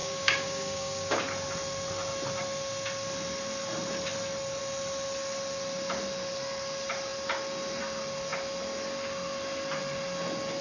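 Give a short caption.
Light metal knocks and clicks as the steel smoker's folding side panel is handled.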